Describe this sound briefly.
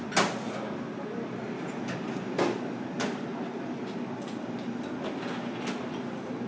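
Eatery background noise.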